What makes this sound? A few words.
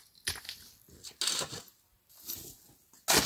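scraping tool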